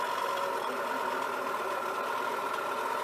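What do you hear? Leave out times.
Current CT300 CNC EDM drill running under power, giving a steady mechanical hum and buzz with a high steady whine.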